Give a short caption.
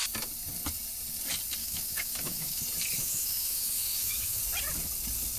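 T-bone steak frying as it is laid into very hot oil in a frying pan on a high flame.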